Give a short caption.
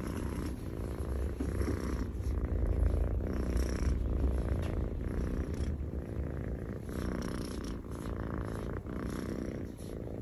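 A long-haired black-and-white cat purring continuously in a low rumble.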